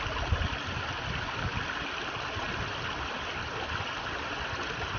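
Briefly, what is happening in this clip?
Shallow water running steadily over stones in a small rock-lined stream, a constant babbling rush with an uneven low rumble underneath.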